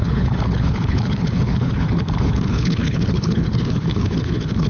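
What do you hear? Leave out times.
Harvard trainer's Pratt & Whitney R-1340 radial engine running at low power with a rapid crackle of firing strokes.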